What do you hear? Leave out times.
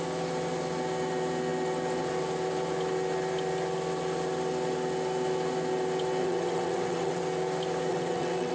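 Cat 289D3 skid steer's diesel engine and hydraulics running steadily at working revs, a constant hum with several fixed tones, heard from inside the cab while the dozer blade pushes dirt.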